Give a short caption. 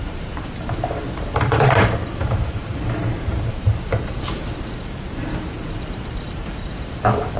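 Sparse small clicks and taps of a small Phillips screwdriver and screws being refitted and hands pressing on a laptop keyboard, with quiet stretches between.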